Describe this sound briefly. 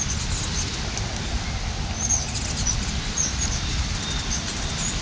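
Scattered short, faint high chirps of small songbirds off in the distance over a steady low background rumble.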